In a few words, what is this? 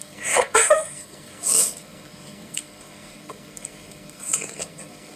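human voice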